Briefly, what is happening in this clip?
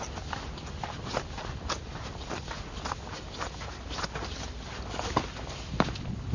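Footsteps of a person walking over sand, grit and stone slabs, an irregular series of short steps.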